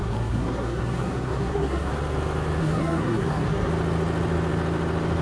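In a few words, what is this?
diesel engine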